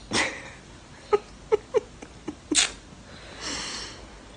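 A toddler eating soup from a spoon: two short breathy slurps, one just after the start and one near three seconds in, with a quick run of four or five tiny hummed mouth sounds between them and a soft breath near the end.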